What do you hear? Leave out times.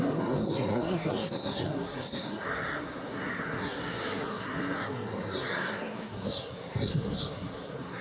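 Birds chirping.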